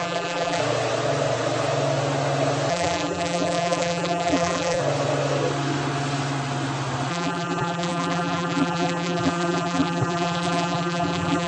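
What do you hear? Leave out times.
Countertop blender motor running steadily, churning a thick frozen-fruit smoothie.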